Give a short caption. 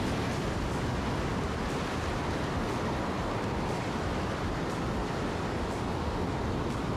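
Sea surf breaking and washing over shoreline rocks, a steady loud rush of water, with wind buffeting the microphone.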